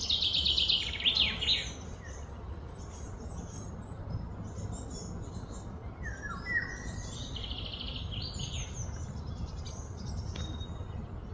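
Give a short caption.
Outdoor summer wildlife ambience.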